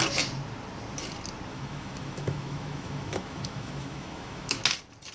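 Small, sharp plastic clicks and scrapes as the upper inner panel of an LG Nexus 5 phone is pried off its clips with tweezers and a plastic pry tool, the loudest cluster about four seconds in. A low steady hum runs underneath and stops shortly before the end.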